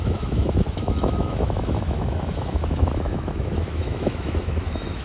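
Freight train of tank cars rolling past, a steady rumble with irregular clanks and clicks from the wheels and couplers, and wind buffeting the microphone.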